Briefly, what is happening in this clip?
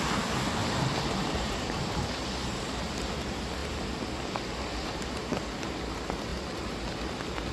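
Steady light rain hissing.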